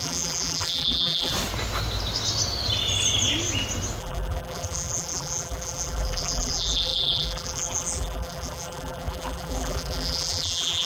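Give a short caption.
Birds singing in short repeated phrases of high chirping notes over a steady low background rumble.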